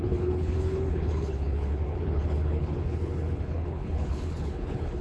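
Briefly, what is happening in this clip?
Inside a New Flyer D40LF diesel city bus under way: a steady low engine and road drone with a faint whine that rises and falls as the bus changes speed. A few brief sharp clicks or rattles sound now and then.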